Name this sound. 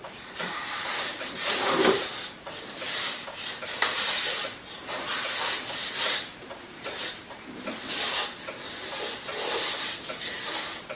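scraping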